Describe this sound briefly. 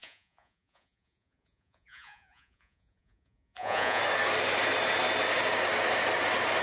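A few sharp handling clicks and knocks.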